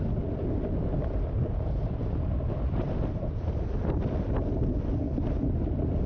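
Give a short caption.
Wind buffeting an action camera's microphone: a loud, steady low rumble with a few faint short scrapes above it.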